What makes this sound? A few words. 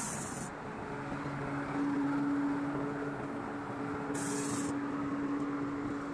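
truck engine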